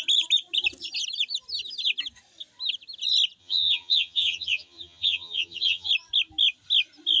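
Young chicken peeping over and over: short, high, falling notes about four a second, pausing for about a second near the start.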